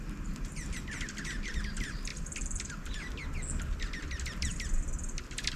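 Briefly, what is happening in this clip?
Several small songbirds calling and singing over one another: fast runs of quick downward-sliding notes and short high chips, over a steady low rumble.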